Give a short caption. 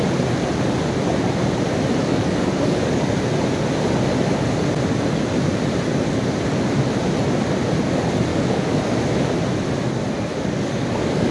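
Fast mountain river rushing over rocks in whitewater rapids.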